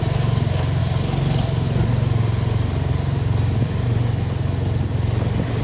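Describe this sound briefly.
Motorcycle engine running steadily at low road speed, heard up close from on the bike, a continuous low hum with a fast even pulse.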